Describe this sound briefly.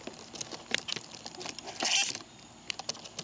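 Birds feeding: a busy, irregular patter of small pecking and scratching taps.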